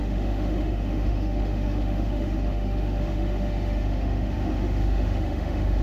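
Diesel engine of a JCB backhoe loader running steadily under load as it lifts and tips soil from its front bucket into a tractor trolley, with a slight rise about five seconds in; the tractor's engine runs alongside.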